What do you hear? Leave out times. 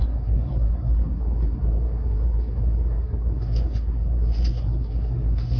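Steady low room hum holding several fixed tones, under scattered light clicks and rustles of handling.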